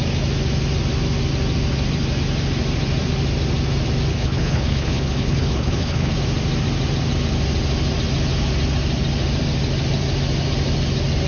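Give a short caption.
Helicopter engine and rotor noise heard from inside the cabin in flight: a loud, steady drone with a constant low hum under a wide hiss.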